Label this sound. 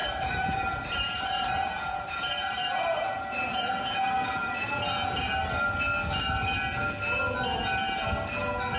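bell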